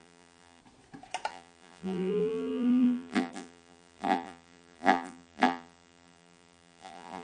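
A handful of sharp clicks and taps of fingers and nails on a small metal biscuit tin as she tries to work its stubborn lid open. About two seconds in comes a hummed 'mmm' lasting about a second, rising slightly.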